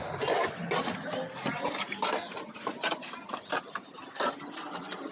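Steel mason's trowel scraping and scooping wet mortar and knocking against ceramic hollow bricks: a string of irregular scrapes and sharp knocks.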